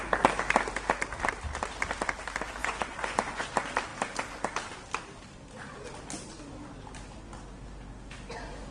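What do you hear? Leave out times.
Audience applauding.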